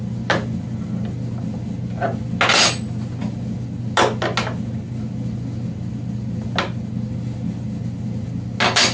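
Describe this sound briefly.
Pneumatic rivet gun setting pop rivets into a snowmobile rack: a series of sharp snaps.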